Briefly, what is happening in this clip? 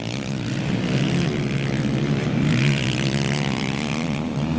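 Engines of many racing quads (ATVs) at high revs together, their pitch rising and falling over and over as they accelerate and shift gears.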